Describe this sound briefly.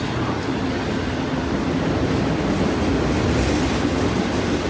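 Freight train of autorack cars rolling past close by: a loud, steady rumble of steel wheels on the rails and the rattle of the cars.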